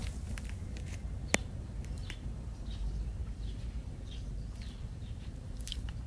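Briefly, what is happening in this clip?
Italian sparrows chirping in the background, short scattered calls over a steady low rumble.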